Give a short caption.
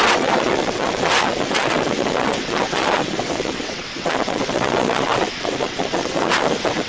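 Wind gusting against an outdoor nest-camera microphone.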